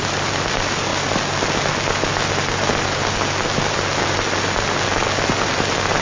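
Steady hiss with faint scattered crackles.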